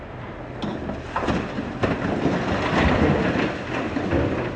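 Blasted rock pouring out of a wheel loader's side dump bucket into a metal tipper trailer body: a rumble with knocks of stones that builds about a second in, peaks around three seconds and eases off near the end. Underneath is the steady running of the Volvo L260H loader's diesel engine.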